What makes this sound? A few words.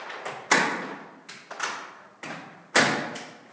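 thumps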